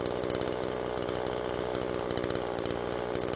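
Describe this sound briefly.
Homelite string trimmer's small two-stroke engine running steadily at one speed.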